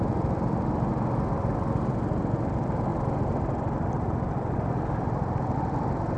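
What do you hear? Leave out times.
Motor scooter's small engine idling steadily while stopped at a red light.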